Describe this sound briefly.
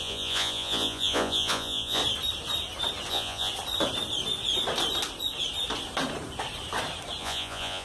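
A flock of ducklings peeping continuously in a dense, high-pitched chorus of many short falling peeps. Scattered knocks and taps sound through it.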